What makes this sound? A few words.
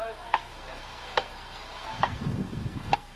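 wood chopping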